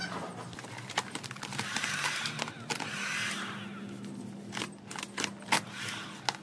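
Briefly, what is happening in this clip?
A heat gun hums steadily while matte black vinyl sticker film crinkles and crackles as it is heated and stretched over a scooter body panel.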